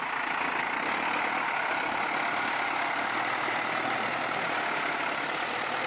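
Farm tractor's diesel engine running steadily under load as it skids a large log across the ground.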